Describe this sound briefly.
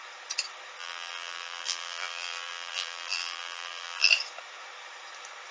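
Stainless ladle and canning funnel clinking and scraping against a metal pot and glass canning jars as hot jam is ladled in: scattered light clinks.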